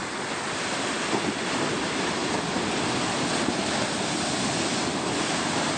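Ocean surf: waves breaking and washing in a steady rush of noise, which cuts in abruptly just after the start.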